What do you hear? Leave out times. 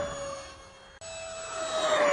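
Electric ducted fan of an RC plane whining as it makes high-speed passes. The whine and its rush of air swell as the plane approaches, and the pitch drops as it goes by.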